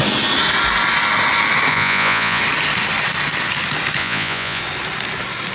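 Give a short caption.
HO scale model train running round its sectional track.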